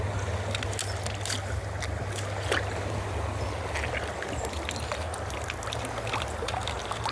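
Steady rush of flowing river water with a low rumble underneath, dotted with scattered small clicks and knocks.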